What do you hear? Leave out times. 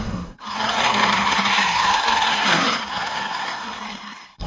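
Die grinder enlarging the hole in a small home-made metal washer.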